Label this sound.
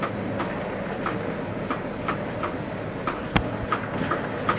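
rain leak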